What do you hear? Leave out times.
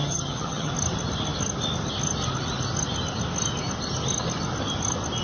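Insect chirping outdoors.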